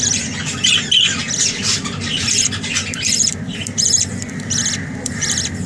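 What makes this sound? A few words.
budgerigar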